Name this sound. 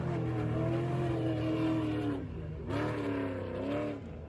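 race car engine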